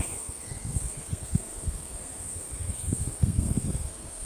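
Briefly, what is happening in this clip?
Steady high-pitched drone of insects.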